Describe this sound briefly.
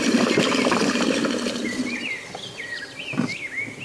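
A canoe coming ashore on a rocky lakeshore: water sloshing and the hull scraping and bumping against rock and shore in several bouts.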